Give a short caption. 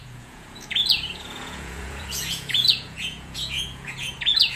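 Caged prenjak klawu singing.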